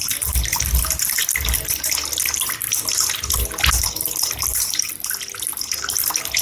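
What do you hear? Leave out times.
Water trickling and splashing steadily from bamboo spouts into a pebble-filled bamboo basin of a small tabletop fountain.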